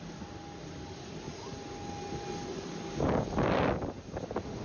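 Steady hum of an airliner cabin with a thin steady tone. About three seconds in, strong gusts of wind buffet the microphone in loud rough surges, fading and returning near the end.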